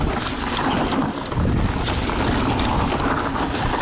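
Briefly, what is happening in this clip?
Wind rushing over an action camera's microphone during a mountain-bike descent, with the bike and its tyres rattling and clattering over the dirt and stones of the trail.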